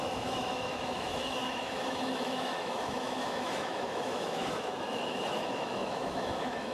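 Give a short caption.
Container freight train wagons rolling past on the rails, a loud steady rush of wheel noise with a faint high ringing that comes and goes.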